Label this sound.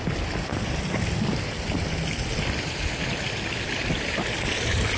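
stream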